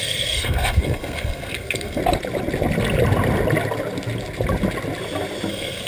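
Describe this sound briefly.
Scuba diver's hummed 'whale call' made underwater through the regulator, used to attract a whale shark.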